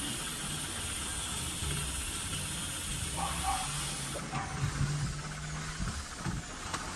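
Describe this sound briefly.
Canon TS6360 inkjet printer printing a photo: a steady mechanical whir and hiss as the print head works and the paper feeds out.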